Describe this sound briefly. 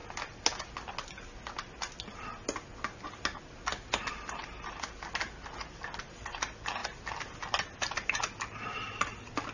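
Hand screwdriver driving screws into a plastic charger housing: a steady run of small, irregular clicks and ticks as the blade turns in the screw heads and the case is handled.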